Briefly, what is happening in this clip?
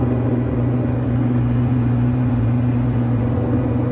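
Washing machine drum and belt pulley turning on a broken drum bearing.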